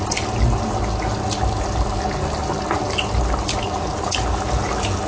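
Thick bolognese sauce simmering in a frying pan, bubbles popping irregularly at the surface, over a steady low hum.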